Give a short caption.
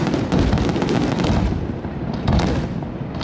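Fireworks finale: aerial shells bursting in rapid succession, a dense, unbroken run of booms over a continuous low rumble.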